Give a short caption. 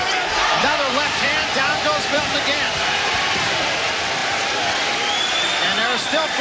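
Arena crowd shouting and cheering at a knockdown, many voices overlapping.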